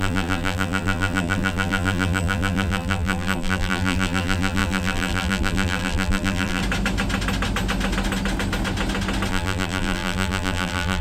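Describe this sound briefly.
Excavator-mounted hydraulic breaker hammering rock, heard from inside the operator's cab over the excavator's steady diesel engine.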